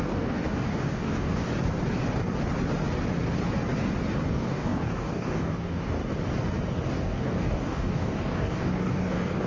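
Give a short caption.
Ducati Scrambler Sixty2's air-cooled L-twin engine running at a steady cruise, mixed with heavy wind rush on the helmet microphone and road noise. The engine is new and being run in.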